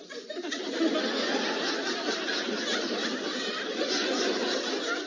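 Sitcom studio audience laughing, swelling up about half a second in and carrying on.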